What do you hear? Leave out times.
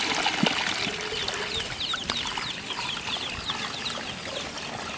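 Muddy water pouring and trickling in small splashes as the trap and a plastic basket are emptied and rinsed in a puddle.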